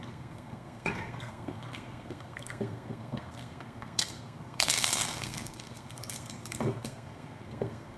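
Biting and chewing a fried chicken-and-vegetable egg roll up close, with small wet mouth clicks throughout. There is one loud crunch a little after four and a half seconds in, as the crisp wrapper is bitten.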